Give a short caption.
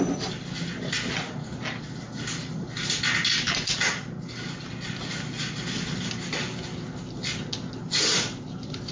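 Hard plastic parts of a Minelab Equinox 800 metal detector being handled and fitted together: the arm cuff is worked onto the shaft.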